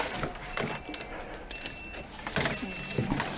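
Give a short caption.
EcoFlow solar tracker's electric drive motor running as it turns the panel searching for the sun.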